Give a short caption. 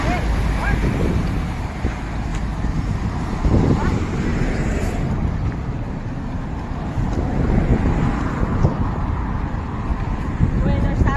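Road traffic going by.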